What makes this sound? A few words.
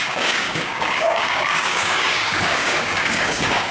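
puppy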